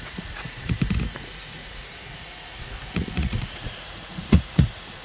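Close handling noise as a cat is petted and rubs up against the camera: soft low bumps and rustling of fur, in a few scattered clusters, with two sharper bumps about four and four and a half seconds in.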